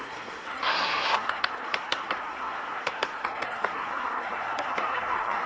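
Steady rush of a small stream over rocks, with a dozen or so sharp, irregular ticks from a great spotted woodpecker over it. Before that, about a second of faint camera-trap hiss.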